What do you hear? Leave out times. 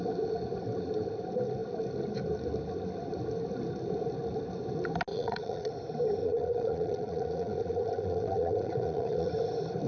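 Underwater sound picked up by a diver's camera: a steady low hum with gurgling and scattered sharp clicks.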